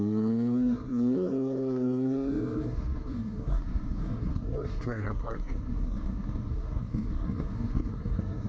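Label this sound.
motorcycle engine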